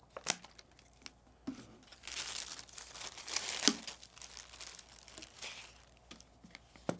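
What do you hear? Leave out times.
Clear plastic zip-top bag crinkling as it is handled and opened, with scattered small clicks from the plastic.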